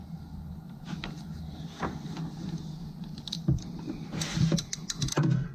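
Hand tools (pliers and a ratchet extension) clicking, knocking and scraping against metal engine parts as a sensor is worked into place, over a steady low hum. The clatter is busiest about three to five seconds in.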